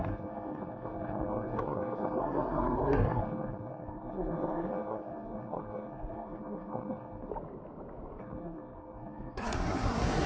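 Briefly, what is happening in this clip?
Whitewater rapids rushing and waves breaking over the bow of a sea kayak, with water sloshing against the hull.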